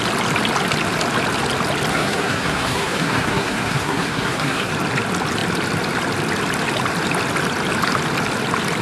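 Flowing water rushing steadily and faintly, like a stream or small waterfall.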